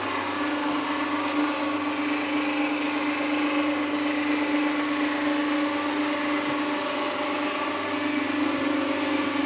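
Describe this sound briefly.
Motorised roller blind lowering at the touch of a wall panel button: its electric motor gives a steady mechanical hum with a low drone and a stronger buzzing tone above it.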